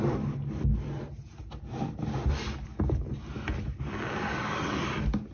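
A cardboard book box being handled: a sharp knock about half a second in, a few lighter taps, then a steady rustle of card and paper rubbing as a thin storybook is slid out of the box.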